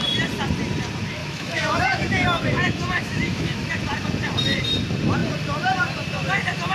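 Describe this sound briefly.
Slow-moving road traffic: motorcycle and car engines running at low speed in a steady rumble, with scattered voices from people in the street.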